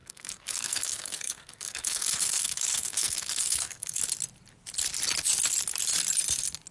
Sound effects > Objects / House appliances
atslēgas / keys
closeup, household, item, recording